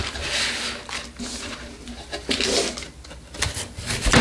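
Soft rustling and light handling of a camera's cardboard box and bagged accessories as they are set out on a table, with faint clicks and a sharp knock about four seconds in.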